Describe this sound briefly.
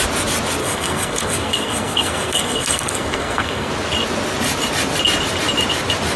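Knife scraping and shaving a piece of wood by hand.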